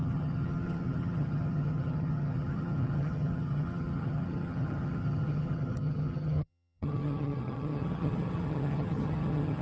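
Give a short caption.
Steady jet engine and airflow drone inside the cabin of a Boeing 777-200ER, with a strong low hum.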